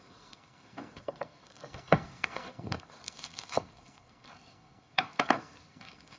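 A knife cutting through the crisp toasted bread of a grilled cheese sandwich on a wooden cutting board: irregular crunching and crackling, with sharp clicks about two seconds in and again about five seconds in.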